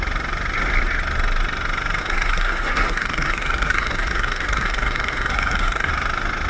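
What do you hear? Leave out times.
Onboard sound of a go-kart's engine running steadily at speed around the circuit, a constant drone with a low rumble underneath.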